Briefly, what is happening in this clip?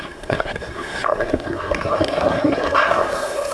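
Diver's exhaled bubbles gurgling underwater.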